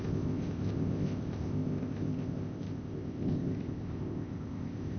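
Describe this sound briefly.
Hong Kong double-decker tram running along its track, a steady low rumble of wheels and motor.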